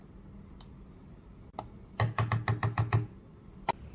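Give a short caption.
Sharp plastic clicks from a plastic food container as its snap-on lid is pressed shut.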